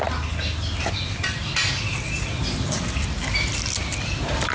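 Light clicks and taps of hands handling sliced vegetable pieces: dropping them into a plastic bowl and gathering them on a wooden cutting board. The loudest tap comes just after the start. Faint short high chirps sound in the background.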